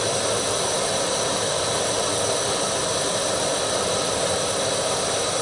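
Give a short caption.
Canister gas camp stove burner running full with a steady hiss under an aluminium mess-kit pot of water that is heating toward the boil but not yet boiling.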